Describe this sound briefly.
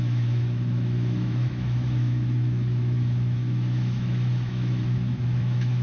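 Boat engine running steadily under way, with wind and rushing water.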